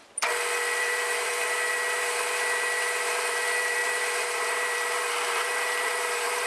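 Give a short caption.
Small benchtop metal lathe running with a steady whine while a metal rod is turned down.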